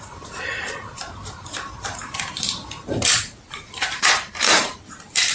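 Screwdriver working the screws of a Bosch cordless drill battery pack's plastic housing: a run of small clicks and scrapes of metal on plastic, with several louder scraping strokes in the second half as the screws are backed out.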